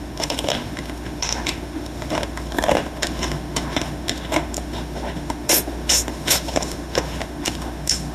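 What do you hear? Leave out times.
Close-miked mouth sounds of a person biting and chewing boiled chicken leg meat torn off the bone: many short, sharp, wet clicks.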